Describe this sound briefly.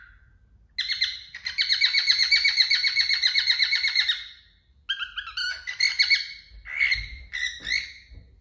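Male cockatiel singing: a string of short whistled phrases made of quick rising chirps, with brief pauses between them.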